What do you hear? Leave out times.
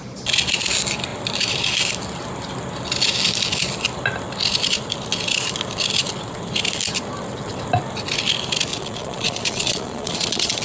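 Small knife cutting the skin off fresh water chestnuts.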